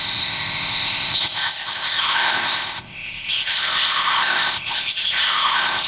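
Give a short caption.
Dremel rotary tool with a small cut-off wheel cutting a plastic panel, run at low revs so it cuts rather than melts the plastic. It runs in spells broken by short pauses, its whine rising and falling in pitch.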